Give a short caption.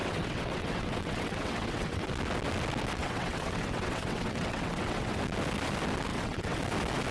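Heavy wind rush on the microphone of a camera riding on a moving motorcycle, over the steady drone of the motorcycle's engine at cruising speed.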